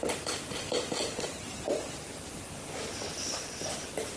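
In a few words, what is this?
mixing bowl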